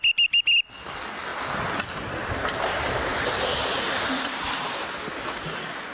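Coach's whistle blown in five quick short blasts, calling the players in. Then a few seconds of the rushing noise of hockey skates on ice as the players skate in.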